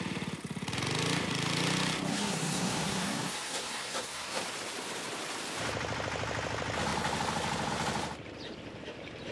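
Irrigation pump engine chugging, with water gushing from its outlet pipe. The engine drops out for a couple of seconds midway and comes back, then the sound falls quieter near the end.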